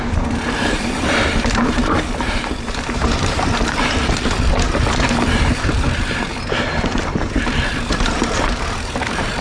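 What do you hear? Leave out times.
Mountain bike ridden over rough singletrack: tyres rolling on dirt with frequent clicks and knocks of chain and frame over bumps, over a low rumble.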